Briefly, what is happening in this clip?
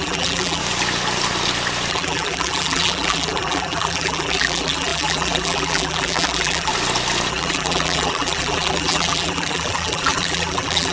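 Water trickling and pouring steadily into a swimming pool.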